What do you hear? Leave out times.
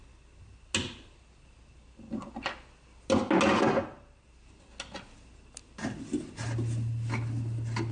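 A screwdriver prying plastic push pins out of a BMW E92 M3's black trunk sill trim: scattered clicks, knocks and scrapes of hard plastic.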